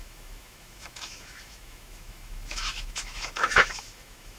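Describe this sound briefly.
Paperback book pages being handled and turned by hand.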